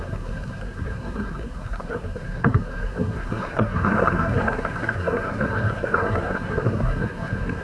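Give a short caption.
Water rushing and splashing along the hulls of a Hobie Tandem Island trimaran under sail, with wind buffeting the microphone as a low rumble.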